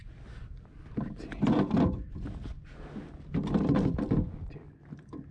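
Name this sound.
fish handling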